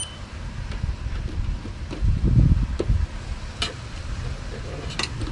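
A Fieldpiece clamp meter gives one short, high beep as its two test leads touch together. After it there is low rumbling noise and a few light clicks.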